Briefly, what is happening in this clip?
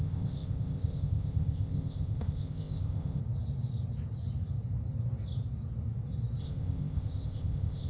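Steady low rumble of outdoor background noise.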